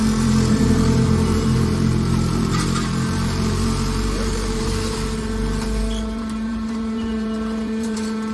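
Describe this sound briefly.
Hydraulic power unit of a scrap-metal baler humming steadily while its ram pushes a compressed bale of aluminum scrap out of the chamber.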